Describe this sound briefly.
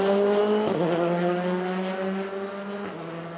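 Citroën C3 R5 rally car's 1.6-litre turbocharged four-cylinder engine running hard on a rally stage, its pitch climbing through the gears and falling back several times.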